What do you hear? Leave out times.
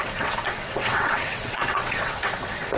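Wooden spatula stirring a thick, sticky mixture of sago pearls and melted sugar in a non-stick pan, with irregular scrapes and soft knocks against the pan.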